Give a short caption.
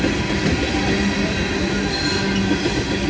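Freight train of tank cars rolling slowly past at close range: a steady low rumble of steel wheels on rail.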